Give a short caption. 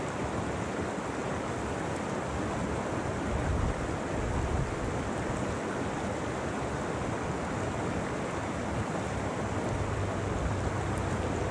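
Fast mountain creek rushing over rocks in a steady, even wash of whitewater.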